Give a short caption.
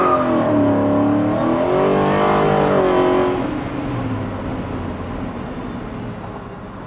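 Coyote 5.0 V8 revving hard under full-throttle acceleration from a standing start, with the rear tyres spinning.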